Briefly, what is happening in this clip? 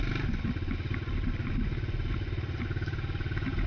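Dirt bike engine running steadily while riding a rough forest trail.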